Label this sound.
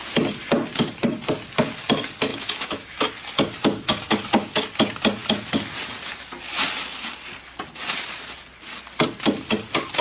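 frost scraping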